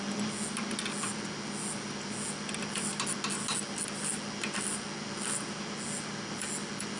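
Light handling noises from work on a go-kart's torque converter: scattered metallic clicks and taps of a hand tool against the pulley, with scratchy rustling of gloved hands. The clicks come thickest in the middle, with one sharp click near the end.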